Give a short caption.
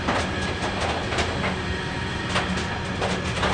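Train rolling along the track, a steady hum with irregular clicks and knocks.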